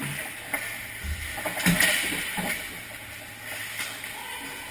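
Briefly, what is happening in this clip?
Ice hockey play around the net: skates scraping and swishing on the ice.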